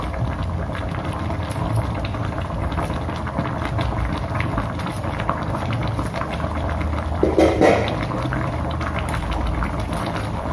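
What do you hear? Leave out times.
Chicken simmering and bubbling steadily in a turmeric spice broth in a wok, being braised in the spices before frying.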